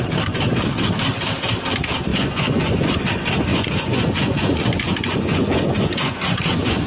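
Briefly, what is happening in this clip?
Engine on a fishing boat running steadily at low speed, with an even, rapid beat.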